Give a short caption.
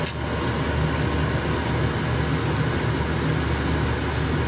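Pan of beef liver stew simmering on the stove.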